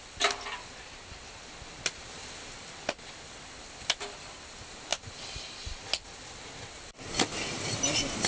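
Sharp knocks about once a second, some ringing briefly. After a brief drop-out about six and a half seconds in, they give way to a louder, busier clatter.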